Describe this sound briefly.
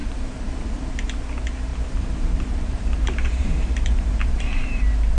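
Irregular, scattered clicks of a computer mouse and keyboard as anchor points are clicked and dragged with the Control key held, over a steady low hum.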